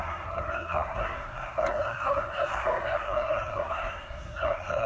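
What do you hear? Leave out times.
A pack of deer hounds baying and bawling in full cry as they run a deer, many voices overlapping.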